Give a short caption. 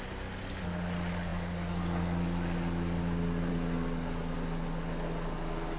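A motor vehicle's engine running nearby.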